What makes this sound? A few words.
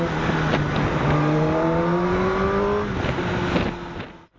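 motorcycle engine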